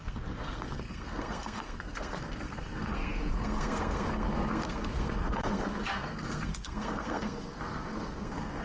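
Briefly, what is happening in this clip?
Mountain bike riding fast down a dirt forest trail: tyres rolling and crunching over dirt and leaves under a steady low rumble, with frequent sharp clicks and rattles as the bike is shaken over bumps.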